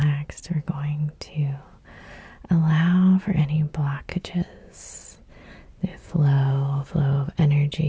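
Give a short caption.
A woman's soft-spoken, half-whispered voice talking in short phrases.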